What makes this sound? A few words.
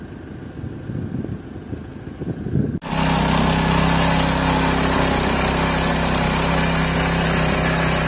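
rotary tiller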